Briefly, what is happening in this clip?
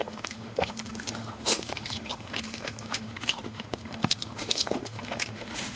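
Close-miked eating of spicy noodles: slurping, chewing and wet mouth clicks.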